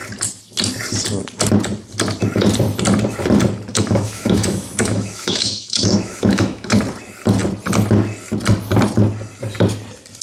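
Parker hydraulic hand pump worked stroke after stroke by its lever, driving a KarryKrimp crimper down to crimp a fitting onto a hydraulic hose: a steady series of mechanical clicks and knocks from the pump and lever.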